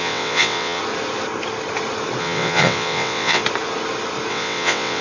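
A steady low hum, with a few short sharp clicks and one softer thump about three seconds in.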